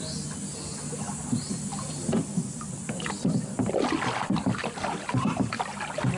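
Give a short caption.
Paddle strokes in water around an outrigger canoe.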